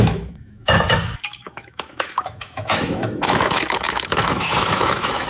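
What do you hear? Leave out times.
Kitchen food-prep handling sounds: an uneven string of clicks, knocks and crackling as dishes, a glass, a plastic food container and food are handled, with short pauses between.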